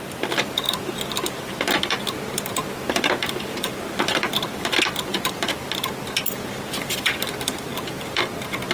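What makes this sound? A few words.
hand tools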